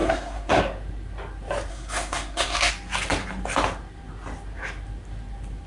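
Tea packaging handled on a table: a sharp tap about a second in as a cardboard tea box is set down, then a run of short crinkles from a stand-up paper tea pouch being placed and straightened.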